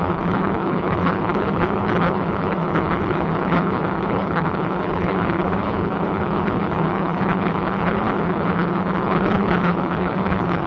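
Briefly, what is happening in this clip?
Quadcopter electric motors and propellers running right beside the onboard camera's microphone: a loud, steady whirring drone with a constant low hum, its level wavering slightly but never stopping.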